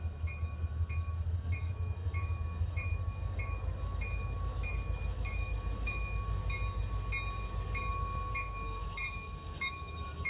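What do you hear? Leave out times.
Diesel locomotive Great Northern 325, in Burlington Northern green, pulling a passenger train slowly past at close range. Its engine's pulsing rumble grows louder as it draws near.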